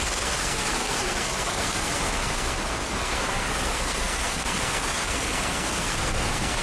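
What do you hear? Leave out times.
Steady rushing noise of outdoor ambience.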